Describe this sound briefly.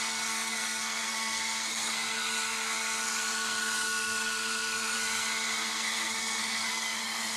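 Radio-controlled scale model Robinson R22 helicopter's motor and rotors running.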